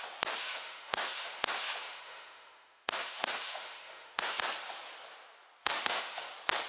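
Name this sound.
gunfire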